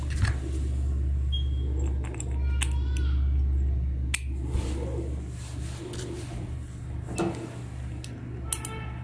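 Hard plastic toy parts being handled and fitted together, giving light clicks and taps: one about halfway through and a quick cluster near the end, over a steady low hum.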